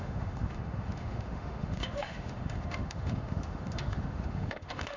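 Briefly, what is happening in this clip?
Wood campfire burning and crackling under the cooking pots.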